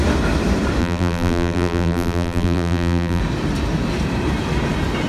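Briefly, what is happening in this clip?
Freight train cars rolling steadily through a grade crossing: the continuous noise of steel wheels on the rails, even in level throughout.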